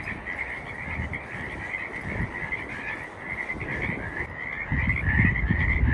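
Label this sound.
frog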